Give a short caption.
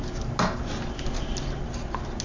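Small clicks and ticks of a Phillips screwdriver working screws out of a graphics card's metal backplate.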